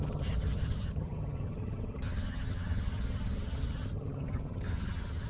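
Boat's outboard motor running steadily at trolling speed, a constant low hum, with a high hiss over it that cuts out twice for a moment.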